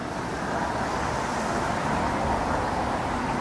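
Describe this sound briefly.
Steady background noise, an even rumble and hiss without distinct events.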